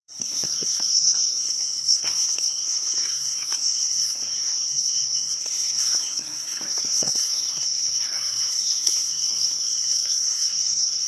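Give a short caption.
A steady, high-pitched insect chorus, with a few brief knocks scattered through it.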